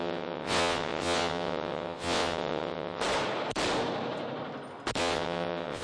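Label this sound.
rifle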